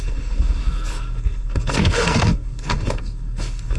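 A window blind in a motorhome being slid open, a loud rasping slide about two seconds in, with small knocks and clicks around it.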